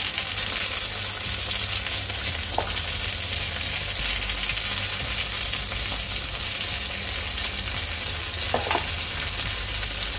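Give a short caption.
Idli batter frying in hot coconut oil in the wells of an unniyappam pan: a steady sizzling hiss as each spoonful goes in. A few short ticks sound over it.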